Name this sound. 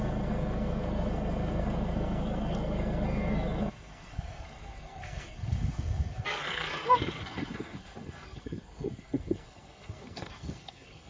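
vehicle engine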